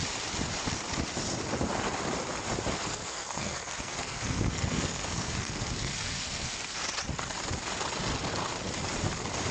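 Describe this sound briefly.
Wind rushing over the microphone of a camera carried by a moving skier, mixed with the steady scrape of skis on packed snow. The noise is loud and continuous.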